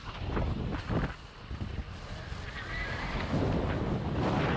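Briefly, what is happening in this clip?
Wind buffeting a helmet camera's microphone as a BMX bike races over a dirt track, with steady tyre noise and frequent knocks from the bumps.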